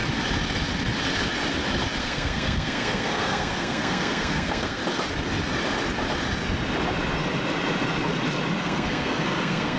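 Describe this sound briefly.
Passenger train running at speed, heard from an open carriage window: a steady, loud noise of wheels running on the rails.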